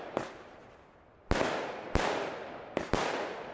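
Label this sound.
firework battery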